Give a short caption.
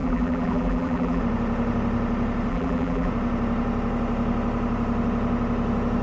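Ford 550 backhoe's diesel engine running at a steady speed, with four short bursts of hiss over it.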